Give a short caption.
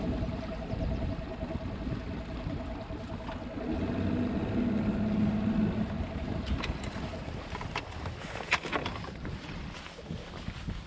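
Bass boat outboard motor running at low speed, a steady low rumble with wind and water noise.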